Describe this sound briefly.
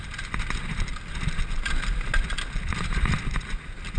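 Downhill mountain bike ridden fast over a rough dirt trail: tyres on dirt and a steady rattle of the bike, with frequent knocks and several louder jolts over bumps.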